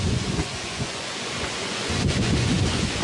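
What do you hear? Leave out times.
Wind buffeting the microphone.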